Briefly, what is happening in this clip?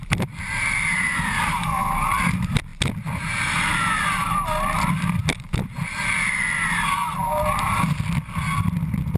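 Slalom water ski cutting through the water at towing speed, with rushing spray and heavy wind buffeting on a microphone mounted at the ski tip, and scattered knocks.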